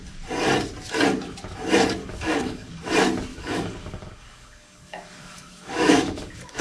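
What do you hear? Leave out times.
Small tubing cutter being turned around a copper pipe.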